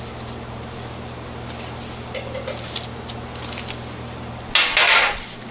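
Bakery kitchen work: a steady machine hum with light scattered clinks, broken about four and a half seconds in by a brief loud rush of noise, after which the hum stops.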